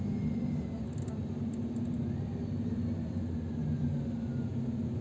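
Inside a NEFAZ 5299 city bus under way: its Cummins ISBe diesel engine runs with a steady low drone, and a faint whine slowly falls in pitch.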